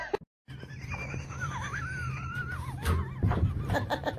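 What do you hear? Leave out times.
A person laughing hard in quick repeated bursts.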